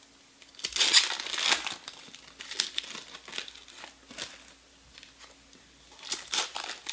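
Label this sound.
card pack wrapper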